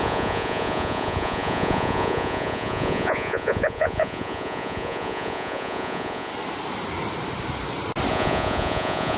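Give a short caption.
Waterfall pouring into a plunge pool: a steady rush of falling water.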